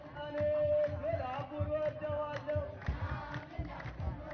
Kebena, Addis Ababa, Éthiopie - Timkat celebration
D'habitude, c'est un simple terrain de football sans herbe mais ce lundi matin beaucoup de monde aux vêtements colorés s'est réuni. Les orthodoxes célèbrent Timkat (Epiphanie) depuis la nuit dernière par des prières et des chants. Ce lundi matin, c'est la fin de la cérémonie, des petits groupes se réunissent et chantent. Le premier, de jeunes hommes et femmes jouent successivement du tambour entourés par d'autres femmes et hommes qui chantent a cappella et frappent dans leurs mains. A la fin du son, on entend un autre groupe. Ce sont majoritairement des femmes réunies autour d'un homme qui chante au micro.
Au même moment, à quelques rues plus au Nord, plus de 10.000 personnes (sans doute) sont réunis sur un terrain de foot bien plus grand pour célébrer également Timkat.
Addis Ababa, Ethiopia, 19 January 2015